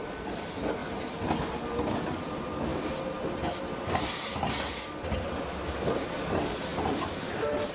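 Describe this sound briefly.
Metrolink T-68 tram passing close by, its wheels clattering over rail joints and points.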